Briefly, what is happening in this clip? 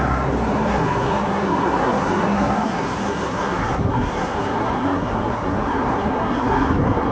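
Class 60 diesel locomotive hauling a freight train as it approaches.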